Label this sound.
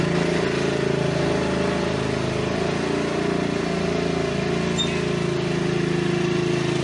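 lawn mower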